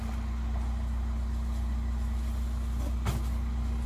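An engine idling with a steady low hum, and a single short click about three seconds in.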